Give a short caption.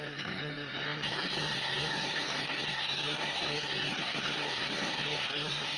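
JCB 3DX backhoe loader's diesel engine running steadily while the backhoe bucket digs into the soil, with a few sharp knocks from the digging.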